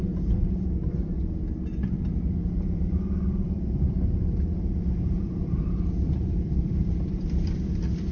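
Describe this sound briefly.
Ford Ranger PX3 4x4 driving on a dirt track, its engine and running gear a steady low drone.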